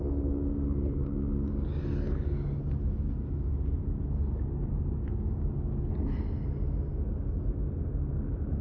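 A steady low engine hum over a continuous rumble.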